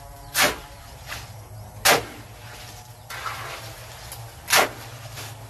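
A series of sharp knocks at uneven spacing, three of them loud and several fainter, over a steady low hum.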